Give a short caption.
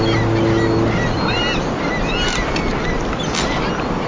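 Birds calling over a steady rushing background, many short chirps coming one after another.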